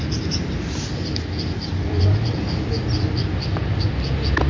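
A cricket chirping in a fast, even rhythm of about five high chirps a second, over a low steady rumble. One sharp click near the end.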